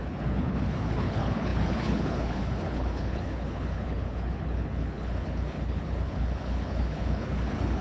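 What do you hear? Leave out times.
Wind on the microphone and the sea washing against the rocks and concrete breakwater blocks of a jetty, with a steady low rumble underneath.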